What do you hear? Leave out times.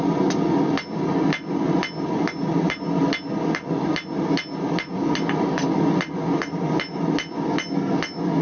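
Hand hammer striking a hot quarter-inch steel bar on the flat face of an anvil in a steady, unbroken rhythm of blows, drawing out a taper. A steady hum runs underneath.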